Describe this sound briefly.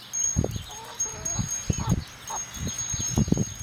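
Domestic fowl, helmeted guinea fowl and chickens, clucking and calling in short bursts.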